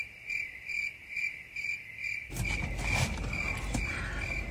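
Crickets chirping in a steady, even rhythm of a little over two chirps a second. A low rumble rises in the middle and fades again.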